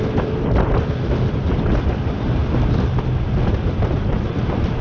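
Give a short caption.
Jet boat running upriver at speed, its 6.2-litre V8 and jet drive under steady wind buffeting on the microphone and rushing water.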